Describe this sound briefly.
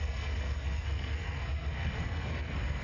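Black Hawk helicopter's rotor and twin turbine engines running loudly and steadily, with a heavy low beat from the rotor.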